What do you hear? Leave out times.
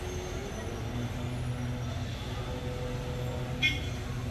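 A steady low mechanical hum.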